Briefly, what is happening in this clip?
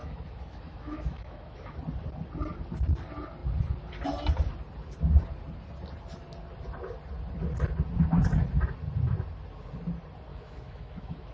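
Hong Kong Light Rail car running along the track, heard from inside the rear cab: a continuous low rumble broken by irregular thumps and rattles, with a faint steady hum and a few small clicks.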